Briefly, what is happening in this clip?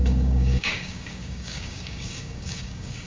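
Light metallic clicks and knocks as a dirt bike radiator is handled and fitted against the frame, a few sharp ones standing out.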